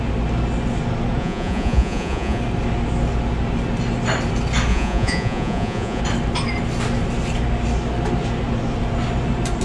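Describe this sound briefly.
Steady hum of kitchen machinery with a few sharp knocks and taps of the knife and fish being handled on the cutting board.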